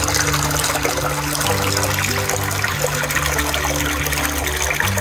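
Water pouring from a stone spout into an open-air hot-spring bath, a steady splashing trickle.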